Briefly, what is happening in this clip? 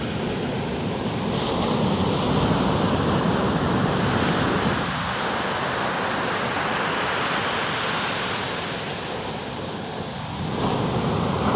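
Atlantic surf breaking on a sandy beach.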